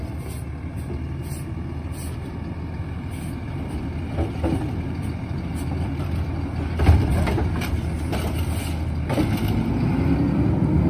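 Kenworth side-loader garbage truck: its automated arm clanks as it sets a cart down and retracts, over the running engine, with a few louder knocks later. Near the end the engine speeds up with a rising pitch as the truck pulls away.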